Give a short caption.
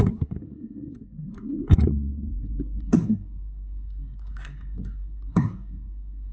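Eggs being cracked on the rim of a stainless steel bowl.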